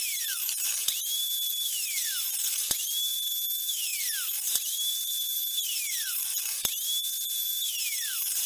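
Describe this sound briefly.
Small benchtop mitre saw cutting thin wooden strips.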